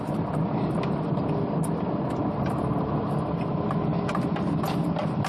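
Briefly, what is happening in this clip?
Car running, heard from inside the cabin: a steady engine hum under a noisy rush.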